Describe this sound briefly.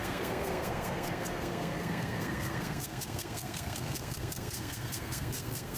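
Street traffic noise: motorbikes and cars running past in a steady rumble, with voices talking in the background and a few sharp clicks.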